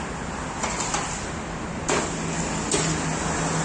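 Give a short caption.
Steady background noise with a low hum, broken by a few sharp knocks or clicks.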